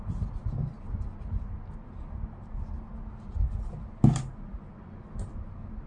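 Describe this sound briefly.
Hands handling and rubbing a puffy crocheted yarn flower, with a few sharp clicks.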